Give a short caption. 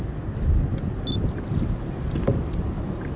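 Steady low wind and water noise around a sit-on-top kayak at sea.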